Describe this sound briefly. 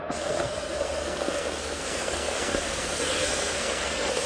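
Steady rain falling, an even hiss of drops.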